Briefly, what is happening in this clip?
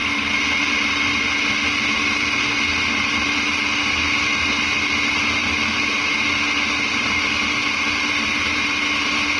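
Electric chopper machine running steadily at speed, its blade chopping okra, onion and green chillies in the jar: a loud, even motor whine.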